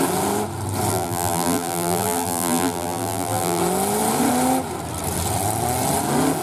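Several demolition-derby car engines revving hard again and again, their pitch climbing and falling and overlapping.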